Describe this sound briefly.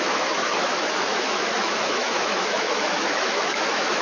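Small waterfall flowing down ice-coated rocks: a steady rush of falling water.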